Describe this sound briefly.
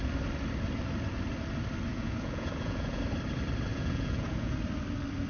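Honda Transalp 700's V-twin engine running under way on a winding road, its note rising and falling with the throttle, under heavy wind noise on the microphone.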